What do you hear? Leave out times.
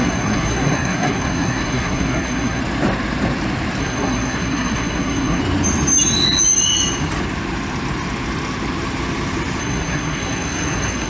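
Steam tank locomotive and diesel shunter standing together, with a steady running rumble and hiss.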